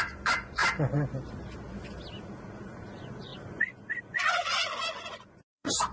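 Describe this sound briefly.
Domestic turkey toms gobbling. Each round is a short falling call.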